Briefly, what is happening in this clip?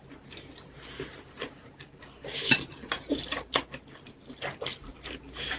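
Close-up eating sounds: buldak fried noodles slurped and chewed, with chopsticks clicking against metal bowls in short sharp clicks.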